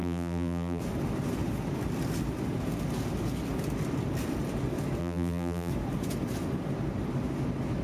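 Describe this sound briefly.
Airbus A320 cabin noise in flight: a deep, even rumble of engines and rushing air heard from inside the cabin by the wing.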